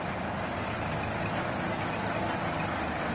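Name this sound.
truck engine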